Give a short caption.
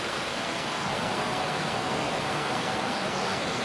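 Outdoor ambience at a landslide site.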